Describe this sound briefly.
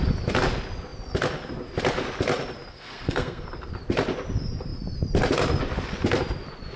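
Fireworks going off.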